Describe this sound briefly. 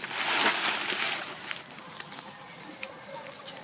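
Steady high-pitched insect drone.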